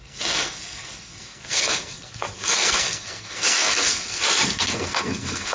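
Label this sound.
footsteps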